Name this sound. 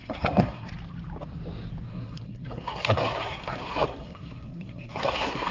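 fish splashing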